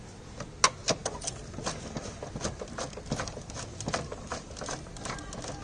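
Irregular clicks and knocks of plastic parts as the plastic control-box housing of a Panasonic split AC indoor unit is handled and set into place over the blower motor, with one sharper knock about a second in.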